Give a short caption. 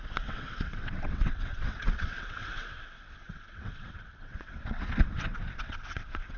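Wind and shallow surf rumbling on an action camera's microphone, with a steady high hum throughout and scattered sharp knocks from handling.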